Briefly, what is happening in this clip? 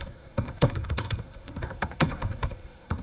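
Typing on a computer keyboard.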